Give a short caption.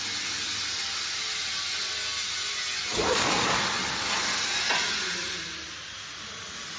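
Crimped wire mesh weaving machine running: a steady hissing mechanical noise.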